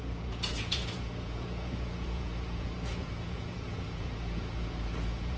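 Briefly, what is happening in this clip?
A steady low hum fills the room.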